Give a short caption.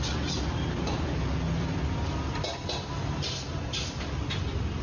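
Metal tongs clicking and clattering against steel pans and trays in a series of sharp irregular clicks, over a steady low rumble of road traffic.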